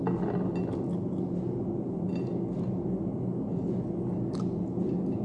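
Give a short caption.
Someone eating fried chicken and rice by hand: scattered small clicks and smacks from chewing and from fingers picking at the food, over a steady low hum.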